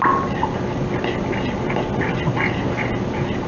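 Metal spoon stirring dressing in a glass bowl. There is one sharp clink with a short ring about a third of half a second in, then light, irregular ticks and scrapes of the spoon against the glass.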